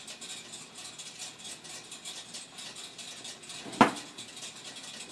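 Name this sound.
rice popping machine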